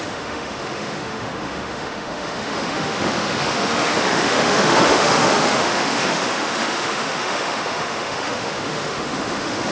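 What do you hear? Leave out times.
Ocean surf: a steady wash of waves.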